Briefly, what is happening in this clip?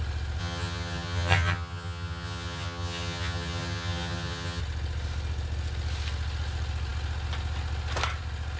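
Portable bandsaw sawmill's engine idling steadily.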